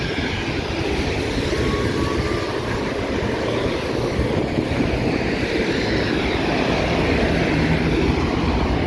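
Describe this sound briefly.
Road traffic at a wet road: vehicle engines running and tyres on the wet surface.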